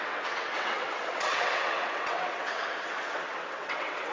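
Ice hockey play in an arena: skate blades scraping and carving on the ice, with several sharp knocks and scrapes of sticks and puck, over a steady rink hum.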